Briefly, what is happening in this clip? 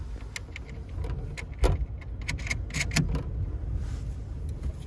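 Irregular metallic clinks, clicks and knocks of hand tools and bolt hardware as the main positive cable is fastened to the battery bank's terminal, over a low steady rumble.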